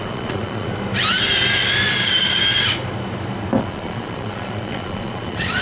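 Electric salt mill grinding, its small motor whining steadily for about two seconds. A single knock follows, then near the end an electric pepper mill starts the same kind of motor whine.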